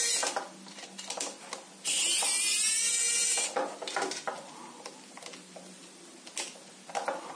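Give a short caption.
Plastic parts of a soap dispenser's small pump being worked apart by hand.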